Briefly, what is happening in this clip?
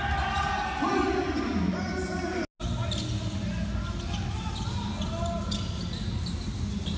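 Basketball game sound: a ball bouncing on a hardwood court, with voices calling out and almost no crowd noise.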